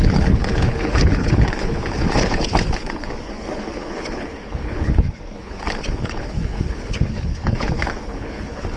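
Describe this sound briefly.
Wind buffeting the microphone of a mountain bike's camera, with tyres rolling over a dry dirt trail and the bike rattling and knocking over bumps on a downhill run.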